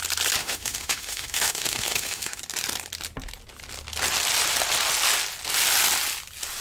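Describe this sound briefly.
Foil wrappers of baseball card packs crinkling and tearing open, with cards being handled and set down on stacks, in several bursts with short pauses between them.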